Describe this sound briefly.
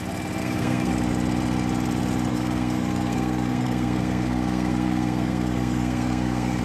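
Small petrol engine of a cow milking machine, about 7 HP, running steadily and driving the vacuum pump.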